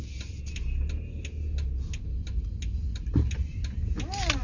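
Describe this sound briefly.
Low, steady rumble of a car heard from inside the cabin, with a quiet regular ticking running throughout.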